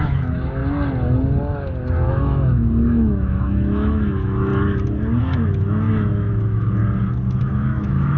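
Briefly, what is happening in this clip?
A 4x4's engine revving under load as it climbs a sand dune.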